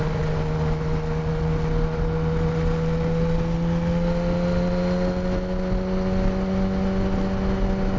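Kawasaki ZX-10R inline-four with an aftermarket Graves race exhaust running at a steady freeway cruise, its engine tone creeping slightly higher in the second half. Loud wind and wet-road noise run under it.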